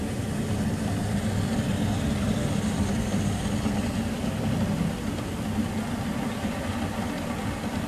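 Model freight train rolling past close by: a steady low rumble of the wheels on the track and the locomotive's motor, a little louder in the first half and easing toward the end.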